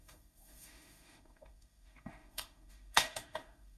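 A quiet sip of bourbon from a tasting glass, then a few short clicks and smacks of the mouth as the whiskey is tasted, the loudest about three seconds in.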